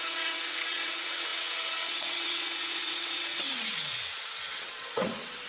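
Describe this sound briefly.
FEIN MultiMaster cordless oscillating multi-tools working wood: a steady hum under a rasping, sawing noise.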